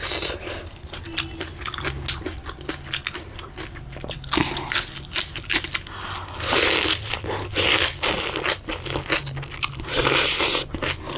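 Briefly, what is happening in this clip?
A person chewing a mouthful of food close to the microphone.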